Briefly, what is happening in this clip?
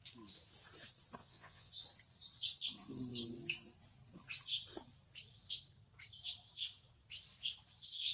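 Infant macaque squealing in high-pitched, sliding cries.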